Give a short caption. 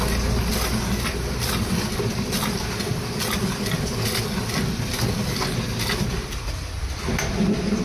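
Hand milking of a cow: jets of milk squirted from the teats into a steel bucket in a quick, uneven train of short splashes. A bird calls in the background.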